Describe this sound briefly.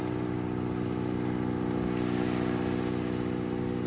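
A four-engine jet climbing away, a dense rush of jet noise.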